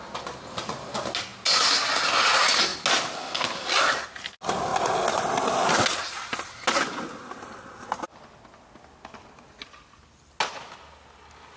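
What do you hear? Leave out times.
Skateboard wheels rolling on concrete, broken by sharp cracks of the board's tail popping and landing, over several separate tricks.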